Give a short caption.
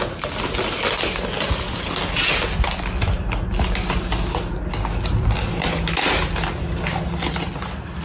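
Gift wrapping paper crinkling and tearing as a small child unwraps a present, in irregular crackly bursts.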